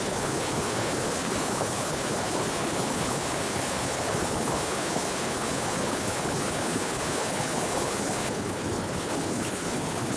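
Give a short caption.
Steady rushing noise of falling or running water. Its tone shifts abruptly in blocks.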